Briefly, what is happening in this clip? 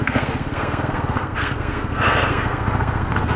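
Royal Enfield Electra's single-cylinder engine running steadily under load on a rough, broken climb, with occasional knocks and rattles from the bumpy road.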